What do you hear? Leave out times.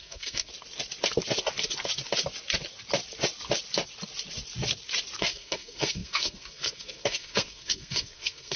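Hands working soft, sticky semolina bread dough.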